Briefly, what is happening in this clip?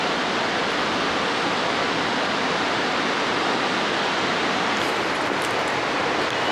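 Steady rush of river water below a weir.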